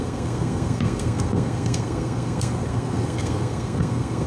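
A few faint, scattered clicks and taps of small plastic and metal parts being handled as an FPV camera is pressed back into a carbon-fibre drone frame, over a low steady hum.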